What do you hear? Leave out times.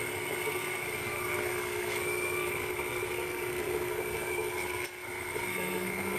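Steady machine drone in a machine shop: a constant mid-pitched hum with a fainter, higher steady tone above it, running without change.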